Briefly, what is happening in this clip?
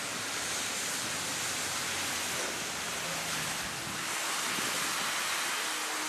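Street traffic: cars and double-deck buses passing on a city road.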